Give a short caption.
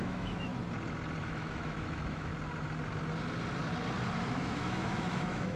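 John Deere 6155R tractor's six-cylinder diesel running steadily under load while it pushes snow with a front plow blade. A few short chirps come and go over the engine note.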